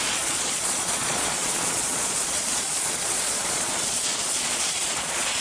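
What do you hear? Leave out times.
Steady, even hiss of machinery running in a workshop, with no rhythm or change in level.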